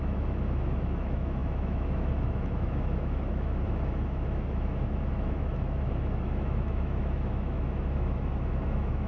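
Helicopter in flight, heard from inside the cabin: a constant deep rumble of rotor and engine that holds steady throughout.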